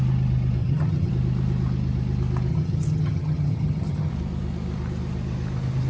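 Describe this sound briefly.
1993 Toyota T100's 3.0-litre V6 idling steadily.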